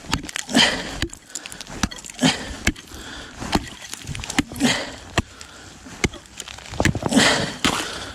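Thin new lake ice being struck and broken through, with irregular sharp hits and short bursts of cracking and splashing water in between, as its thickness is checked.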